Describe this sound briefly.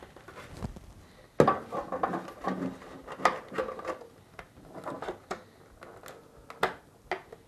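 Scattered sharp plastic clicks and short scrapes as a flat-blade screwdriver pries the locking tabs of the trim loose from a Whirlpool refrigerator's plastic dispenser shield, working down the tabs one by one.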